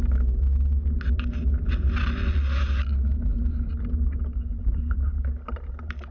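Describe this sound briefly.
Steady heavy rumble of wind and handling noise on a hand-held action camera during a walk.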